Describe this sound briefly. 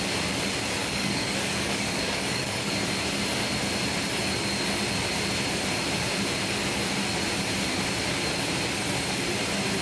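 Pratt & Whitney PT6A turboprop engine and its propeller running steadily on a ground test stand: a loud, even rush of noise with a steady high whine over a low hum.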